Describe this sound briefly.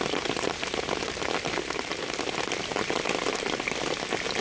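Steady rain falling on a surface: an even hiss scattered with many separate drop hits, holding at one level throughout.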